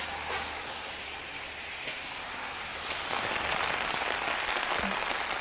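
Steady rain falling, heavier from about three seconds in, with a few sharp drips near the start.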